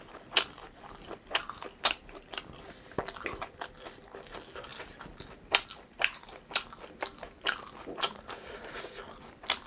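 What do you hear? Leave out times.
A person biting and chewing crunchy food, with many sharp, irregular crunches and mouth clicks.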